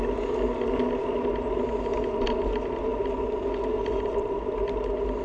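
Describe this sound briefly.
Wind and road noise from a bicycle rolling steadily along asphalt, picked up by a camera on the bike: a constant low rumble with a steady droning hum over it.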